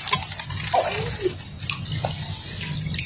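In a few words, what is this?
water splashing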